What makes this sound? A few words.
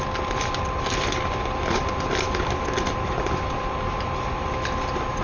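room tone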